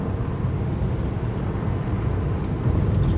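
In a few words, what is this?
wind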